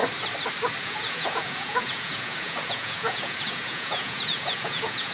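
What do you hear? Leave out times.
Indonesian village chickens (ayam kampung), a rooster and hens, giving short, scattered clucks while they forage, over a steady hiss.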